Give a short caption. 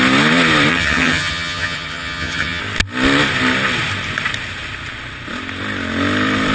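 Enduro motorcycle engine revving up and down over and over as the throttle is opened and closed.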